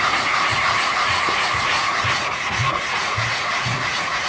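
A wet 16,000-grit polishing water stone being flattened by rubbing a flattening block back and forth over it: a steady gritty scraping, with strokes about twice a second.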